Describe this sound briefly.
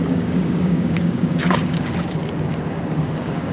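Jet ski engine running steadily out on the water, a continuous low hum.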